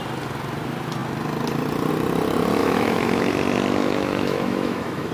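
A motorcycle engine passes close by, growing louder to a peak about two and a half seconds in and then fading, over steady street traffic. A brief sharp high-pitched sound comes right at the start.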